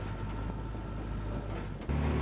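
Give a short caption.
John Deere 210LE skip loader tractor's diesel engine running.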